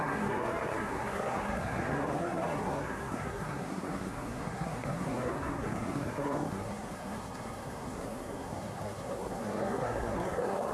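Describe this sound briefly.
Mi-24P attack helicopter in flight: the whine of its twin turboshaft engines over the sound of its main rotor, the level swelling and fading as it manoeuvres.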